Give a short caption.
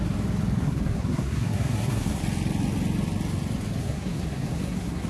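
Steady low rumble of a vehicle driving along a road.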